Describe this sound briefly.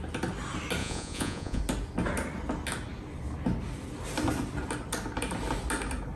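Irregular light clicks and ticks of an Allen key working the screws of a motorcycle's windscreen mount, with the plastic screen and bracket knocking now and then.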